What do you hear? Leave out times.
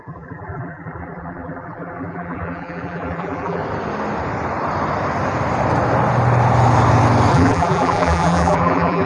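Road traffic on a multi-lane road: cars passing with tyre and engine noise.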